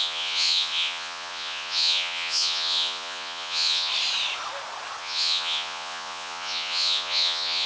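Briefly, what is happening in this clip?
Many birds chirping rapidly in quick overlapping calls, over a steady rush of running water.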